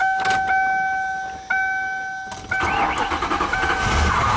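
A 1997 Lincoln Continental's 4.6-litre V8 being cold started: a dashboard warning chime repeats about once a second while the starter cranks, and the engine catches and runs about four seconds in.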